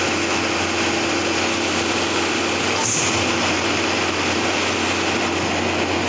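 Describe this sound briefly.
Trailer-mounted diesel concrete pump running steadily under load.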